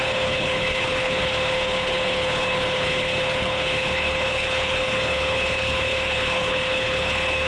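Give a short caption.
Blade 400 electric RC helicopter's motor and rotors, heard from its onboard camera: a loud, steady whine on one unchanging pitch over a heavy rushing noise.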